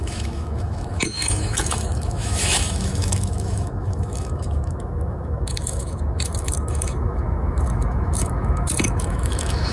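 Drywall hatchet striking a relish packet nailed to a dead tree trunk: one sharp knock about a second in and a softer one about three quarters of the way through, over a steady low rumble.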